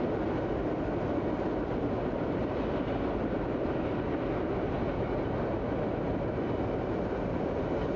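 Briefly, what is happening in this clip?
A train's cars rolling past steadily, a continuous noise of wheels on the rails.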